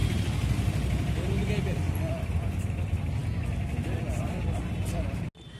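Outdoor ambient noise, a steady low rumble with faint voices talking in the background, which cuts off abruptly near the end.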